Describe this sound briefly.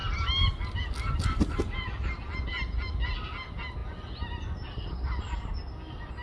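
Greylag geese honking.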